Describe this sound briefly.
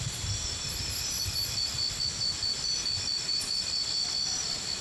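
Insects calling in a steady high chorus.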